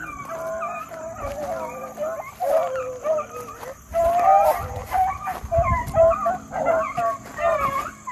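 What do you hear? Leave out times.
A pack of beagles baying together on a scent trail, several hounds giving voice at once in overlapping long and short cries.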